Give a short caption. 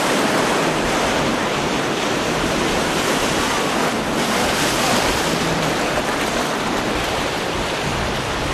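Steady rush of breaking surf and rough sea, with wind on the microphone.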